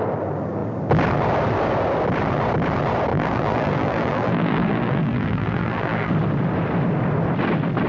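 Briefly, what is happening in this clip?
Bombs exploding one after another in a dense, continuous din.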